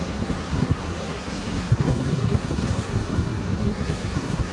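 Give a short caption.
Diesel engines of farm tractors and a wheel loader running under load on a maize silage clamp, a trailer unloading chopped corn.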